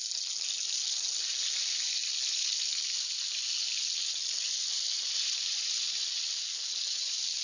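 Hot oil sizzling steadily in a steel kadai as whole stuffed baby brinjals are laid into it, with a light crackle throughout.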